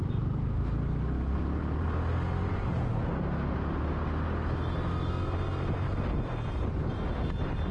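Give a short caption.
Yamaha sport motorcycle's engine pulling away and accelerating, its pitch climbing in steps.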